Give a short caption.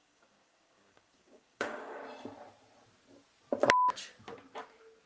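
A phone and a plastic phone case being handled and pressed together.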